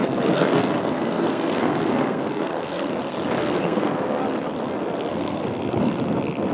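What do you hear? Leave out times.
Engine and propeller of a radio-controlled scale Focke-Wulf 190 model in flight. A steady engine tone gives way to a rough rushing noise for most of the stretch.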